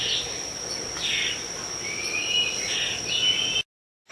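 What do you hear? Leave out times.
Outdoor summer ambience: insects calling in one steady high tone.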